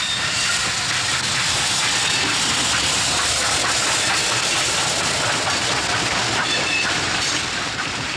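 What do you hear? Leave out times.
A Baldwin 2-8-0 steam locomotive and its steel coaches passing close, with steam hissing and steel wheels clattering over the rail joints.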